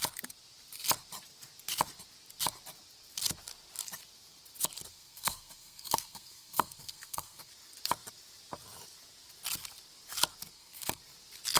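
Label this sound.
cleaver chopping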